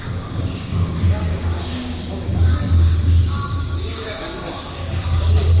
Xinying Station, 台南市新營區 - Walk at the station
Walk at the station, From the station hall, Through the underground road, To the station platform, Station information broadcast.
Xinying District, Tainan City, Taiwan, January 2017